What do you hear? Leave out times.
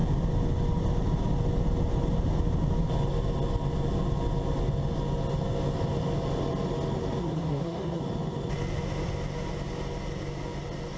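Boeing AH-64 Apache's twin turboshaft engines and rotor heard from inside the cockpit.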